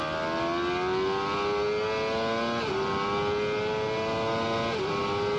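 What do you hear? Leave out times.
Suzuki GSX-R 750 inline-four engine at full pace on a track lap.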